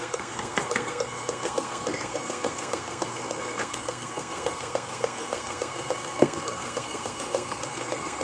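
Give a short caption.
Electric stand mixer running steadily at a low speed setting, beating cookie dough: a steady motor hum with a fast, even pulse.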